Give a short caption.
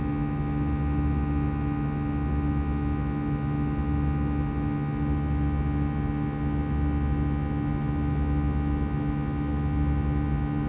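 Airbus A321-211's CFM56-5B turbofan engines at climb thrust, heard in the cabin over the wing: a steady buzzing drone of many fixed tones.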